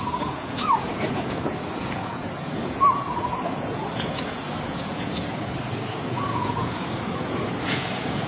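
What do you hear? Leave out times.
A steady, high-pitched insect drone of crickets or cicadas, with a few short faint chirps scattered through it.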